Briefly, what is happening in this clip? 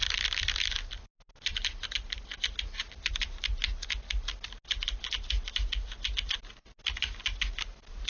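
Typing on a Geonworks F2-84 mechanical keyboard with lubed Cherry MX Black Hyperglide linear switches, GMK Honor keycaps and an aluminium plate without foam.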